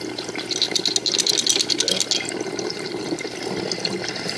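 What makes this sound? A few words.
water pipe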